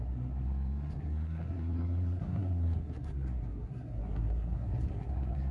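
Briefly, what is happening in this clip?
Suzuki Vitara (Sidekick) 1.6-litre 8-valve four-cylinder engine running at low revs in low-range four-wheel drive, heard from inside the cabin, with the engine note rising and falling as it crawls over rough ground.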